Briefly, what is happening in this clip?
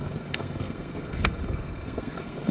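Uneven low rumble of wind and water on the boat's camera microphone.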